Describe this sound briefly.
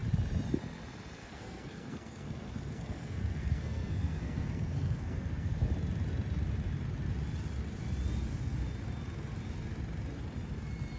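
Wind buffeting the microphone with a gusting low rumble, over the faint buzzing whine of a C186 Pro toy remote-control helicopter in flight.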